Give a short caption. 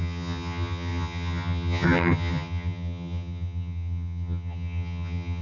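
Water rushing and splashing against a board ridden through shallow surf, picked up by an action camera mounted on the board, with low wind rumble on the microphone.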